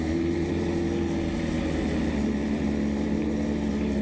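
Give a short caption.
Superbike engine running, its note dipping and rising gently with the throttle over a steady low rumble.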